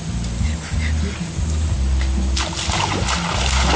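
Footsteps splashing through shallow muddy water, starting about two and a half seconds in as a run of quick wet slaps, over a low rumble.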